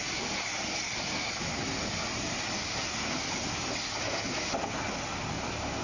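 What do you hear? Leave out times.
High-pressure washer jet spraying a truck's dual tires and steel wheels: a steady hiss of water striking rubber and metal.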